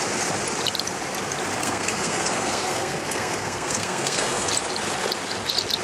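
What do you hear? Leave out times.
Waterfall and its stream rushing, a steady even wash of water noise.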